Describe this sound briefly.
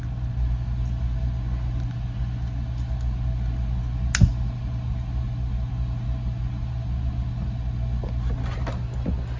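A handheld lighter being worked to light birthday candles.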